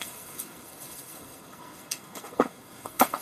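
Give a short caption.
Scattered sharp metallic clinks and knocks of aluminium engine parts being handled on a partly dismantled Koshin engine pump.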